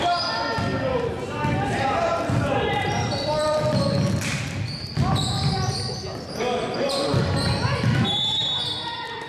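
A basketball dribbling on a hardwood gym floor, with voices calling out over it and the sound echoing in the large gym.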